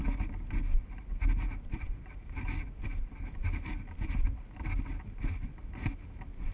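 Footsteps crunching on a dirt hiking trail, about two steps a second, over a low rumble of wind and jostling on a body-worn action camera.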